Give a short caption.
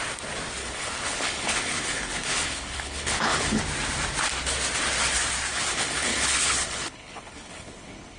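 Close-up rustling and swishing of a necktie's fabric being pulled and slid against a shirt collar as the tie is knotted, with a few sharp clicks.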